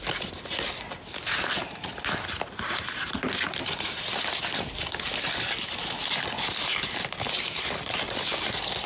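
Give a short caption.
Jamaican dollar banknotes being counted by hand: a quick, steady run of papery flicks and crinkles as each note is thumbed off the stack.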